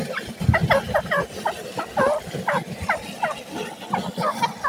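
Grey francolin (teetar) calling: a fast, busy run of short squeaky notes, each sweeping up or down in pitch, several a second, over irregular low thuds.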